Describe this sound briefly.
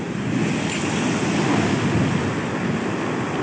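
Heavy storm surf crashing with strong typhoon wind buffeting the microphone.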